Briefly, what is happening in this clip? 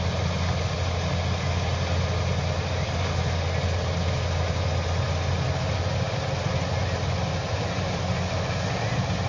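Kubota DC-105X rice combine harvester's diesel engine running steadily as the machine cuts and threshes rice.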